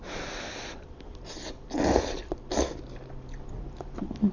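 A person eating hot soup noodles: a short breath blown over the noodles, then two quick slurps about two and three seconds in, with quiet chewing after.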